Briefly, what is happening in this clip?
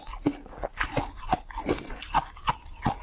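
Close-miked chewing of a mouthful of frozen ice.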